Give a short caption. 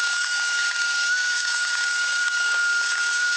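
Vacuum cleaner running steadily with a high, even whine and rushing air, its hose sucking dust and dirt out of a car's empty air filter box.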